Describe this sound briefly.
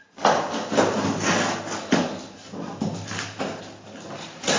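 Packing tape being torn off the top seam of a cardboard carton, in several long tearing pulls with short pauses between them, over a steady low hum.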